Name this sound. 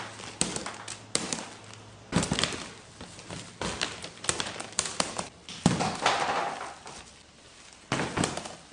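clatter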